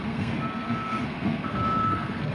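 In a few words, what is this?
excavator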